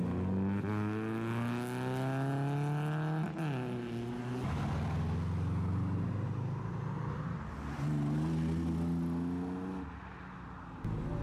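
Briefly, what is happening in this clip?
Modified car engines revving hard while leaving a car meet. The pitch climbs in four long sweeps, and each one cuts off sharply and falls back, with steady engine running in between.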